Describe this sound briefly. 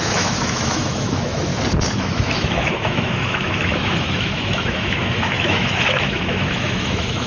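Shallow floodwater running and sloshing across a paved street after a heavy downpour, a steady rushing noise.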